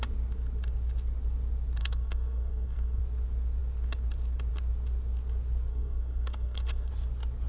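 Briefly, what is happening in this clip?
Small screwdriver clicking and scraping against a screw and metal bracket while a laptop M.2 SSD is fastened back into its slot: a dozen or so sharp, scattered ticks. A steady low hum runs underneath.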